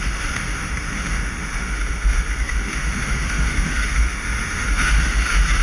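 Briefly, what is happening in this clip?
Wind rushing over a GoPro camera's microphone with a low rumble, and the hiss of skis sliding over snow, swelling louder in a few spells through the run.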